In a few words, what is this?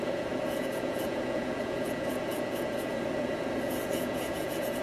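brush scrubbing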